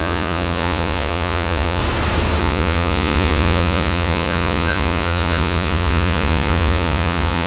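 Semi-truck diesel engine running at low speed with a steady low rumble, heard from inside the cab as the tractor-trailer backs slowly toward a loading dock.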